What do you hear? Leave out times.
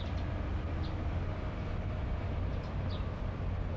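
Busy city street ambience: a steady, unbroken rumble of road traffic.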